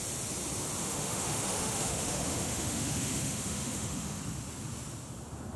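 Wind blowing sand across a dune: a fine, high hiss of moving grains over a low wind rumble. The gust swells about two seconds in and eases off toward the end.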